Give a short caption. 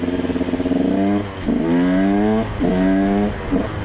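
KTM 125 EXC two-stroke single-cylinder engine under way.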